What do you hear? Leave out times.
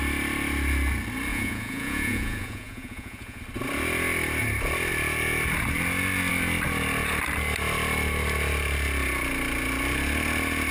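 Suzuki DR-Z400 dual-sport motorcycle's single-cylinder engine running, its pitch rising and falling as the throttle opens and closes while the bike is ridden through deep water and mud.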